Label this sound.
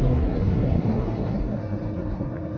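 wind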